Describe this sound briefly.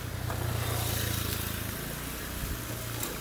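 Riding along a wet lane.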